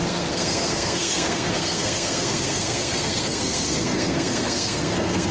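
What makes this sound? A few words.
train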